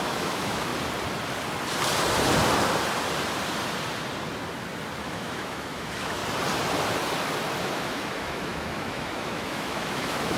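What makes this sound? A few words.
ocean waves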